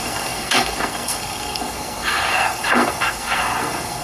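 A woman clearing her throat, with a sharp click about a second in and a few soft breathy sounds later.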